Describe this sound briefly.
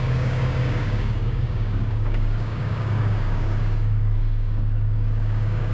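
A tractor-trailer's diesel engine running with a steady low drone as the truck drives up the road.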